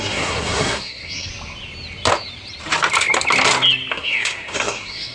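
A loud explosion-and-debris rumble from a film's action scene that cuts off about half a second in. Then sharp clicks and crackles of a clear plastic blister tray and plastic action figures being handled, over repeated short high chirps.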